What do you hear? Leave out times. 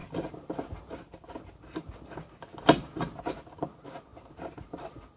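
Irregular small clicks, scrapes and rustles of hands fitting a Nicro solar vent into a boat's deck hatch.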